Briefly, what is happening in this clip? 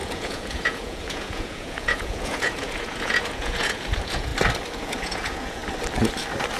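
Bike riding over a rough track: an irregular rattle of clicks and knocks from the bike, with low thumps of wind buffeting the camera microphone.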